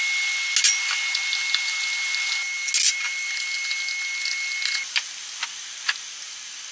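Scattered light clicks and knocks of a silicone spatula and white ceramic bowls as whipped cream is stirred and scooped, the loudest knock about three seconds in. A faint steady high tone runs underneath and stops about two-thirds of the way through.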